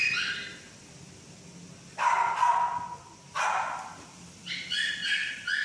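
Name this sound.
dog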